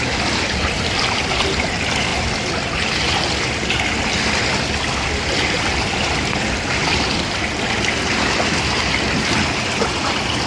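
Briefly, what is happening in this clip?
Steady rushing water noise heard underwater in a swimming pool, with faint scattered ticks.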